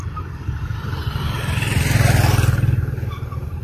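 A road vehicle driving past, its tyre and engine noise swelling to a peak a little past halfway and then fading away.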